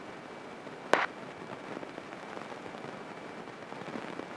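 Light single-engine propeller airplane taxiing, its engine and propeller heard as a steady, crackly hiss through the headset intercom. One short, sharp click comes about a second in.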